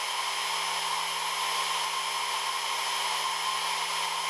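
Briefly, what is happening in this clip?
800 W CNC router spindle spinning up.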